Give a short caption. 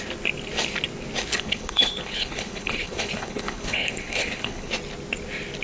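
A person chewing with the mouth held right up to a phone's microphone.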